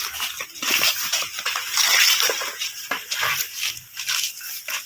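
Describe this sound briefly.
Water splashing and sloshing as a container is drawn up from a concrete well and emptied into a basin.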